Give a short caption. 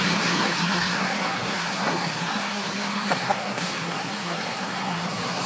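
Continuous outdoor background noise: a steady hiss with a low hum running under it, indistinct voices in it, and a few faint clicks.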